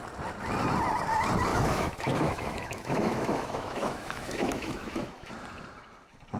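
Stark Varg electric dirt bike powering up a steep enduro climb with no engine note: the rear tyre spins and claws through dirt and rocks amid knocks and clatter. Loudest about half a second in, fading over the last few seconds.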